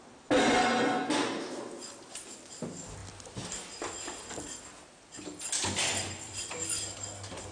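Elevator door banging shut with a rattle that dies away over a second or two, followed by scattered clicks and knocks. Near six seconds a sharp click comes, and a low steady hum from the hydraulic elevator's machinery sets in.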